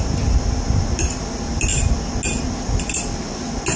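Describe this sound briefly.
Metal fork clinking and scraping against a ceramic plate while twirling noodles: a dozen or so irregular sharp clicks.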